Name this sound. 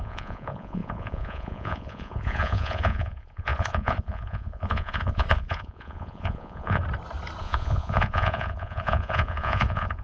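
speargun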